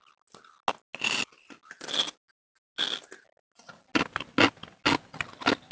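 Close-miked eating by hand: chewing and wet mouth clicks, mixed with fingers working rice and curry on a plate. Scattered clicks at first, then a quick run of them from about three and a half seconds in.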